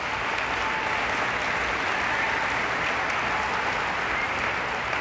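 A large audience applauding steadily, dying down near the end.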